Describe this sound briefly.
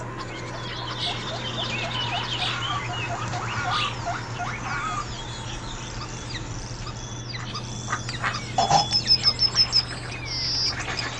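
A chorus of many birds calling: chirps, whistles and gliding notes.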